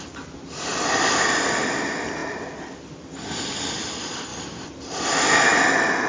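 Slow, deep yoga breathing close to the microphone: three long breaths, each a soft hiss lasting one to two seconds, with short pauses between.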